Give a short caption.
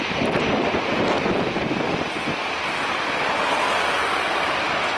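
Airbus A320-214 jet engines whining as it passes low overhead on approach.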